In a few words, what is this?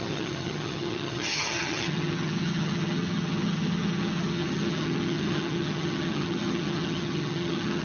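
power tool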